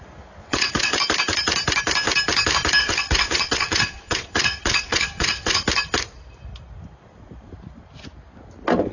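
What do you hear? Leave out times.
Suppressed Ruger 10/22 with a 4.5-inch barrel and a Rugged Oculus rimfire suppressor firing .22 LR, each shot a sharp crack.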